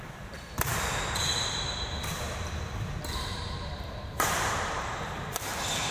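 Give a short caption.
Badminton rally: about three sharp racket hits on the shuttlecock, each ringing on in the big hall, with thin high squeaks between them.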